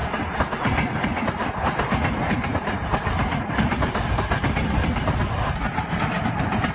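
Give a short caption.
Passing train's wheels knocking on the rails: a steady, even noise full of rapid clicks.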